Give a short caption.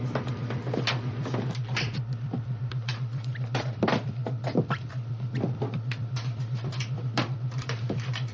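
Sniffer dog searching: many scattered sharp clicks and taps from its movement, over a steady low machinery hum that pulses rapidly.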